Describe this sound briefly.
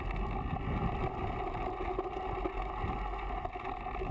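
Mountain bike descending a dirt singletrack, heard from a camera mounted on the rider or bike: a steady buzzing drone and rushing wind noise over an uneven rumble from the tyres and frame on the rough trail.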